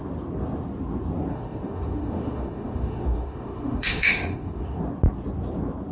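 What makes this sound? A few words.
clicker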